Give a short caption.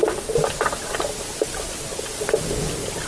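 Underwater sound picked up through an SJ4000 action camera's waterproof housing: a muffled, low rush of shallow seawater with scattered small clicks and crackles.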